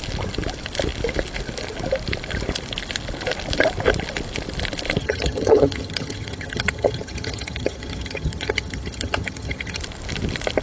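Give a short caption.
Underwater reef ambience picked up by a submerged camera.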